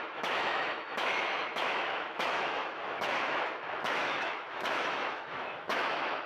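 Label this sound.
gunshot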